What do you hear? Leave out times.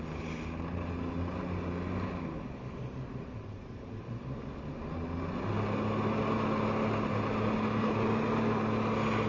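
Personal watercraft engine driving a Flyboard through its hose.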